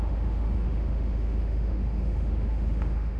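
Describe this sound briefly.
Steady low rumble of a car heard from inside the cabin.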